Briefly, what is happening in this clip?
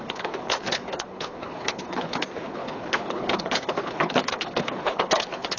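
Heavy hail of 2–3 cm stones and rain pelting down in a violent thunderstorm.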